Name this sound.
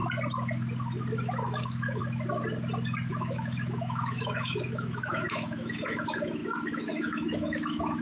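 water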